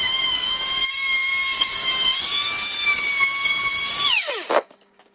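WORX oscillating multi-tool running with a loud, steady high-pitched whine as its blade shaves out a hinge recess in a timber door lining. About four seconds in it is switched off, and the whine drops quickly in pitch and dies away.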